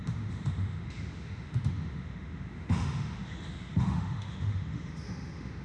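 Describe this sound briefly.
Volleyballs being struck and hitting the floor in a gym, sharp echoing slaps over steady hall noise.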